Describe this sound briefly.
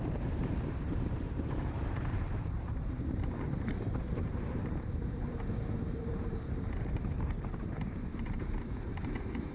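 Wind rushing over the microphone and tyre noise from a Dualtron Thunder electric scooter riding along asphalt: a steady low rumble with scattered small clicks and rattles.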